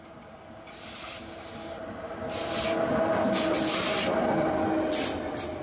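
An electric freight train passing close by: wheels rolling on the rails grow louder from about a second in, with a faint steady whine underneath. The sound is loudest as the locomotive goes past about three and a half seconds in, and then the passing wagons keep up a steady rolling rush.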